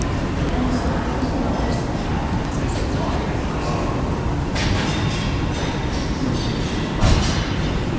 St NW, Edmonton, AB, Canada - The Hub-Bub of HUB-Mall
This is a sonic photograph taken from HUB Mall at the University of Alberta. It's nothing special. It's simply students passing by and chatting with friends, maybe inhaling some coffee before the next class. I wanted to give a sample of the everyday life here in Edmonton. The recording is done from an online D.A.W. and might be poor, but I'm saving up to get a good audio recorder. This is to be the first of several samples that I'll will upload until I see fit.
Thank you, Professor, for introducing me to this wonderful site.